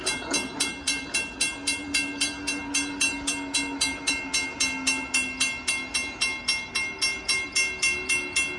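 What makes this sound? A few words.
crossing bell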